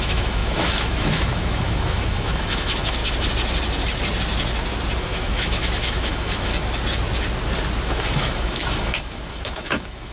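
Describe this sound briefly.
Marker nib scratching and rubbing across sketchbook paper in a run of uneven strokes.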